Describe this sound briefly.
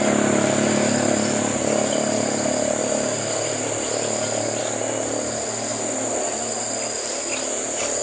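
Insects droning in the surrounding vegetation.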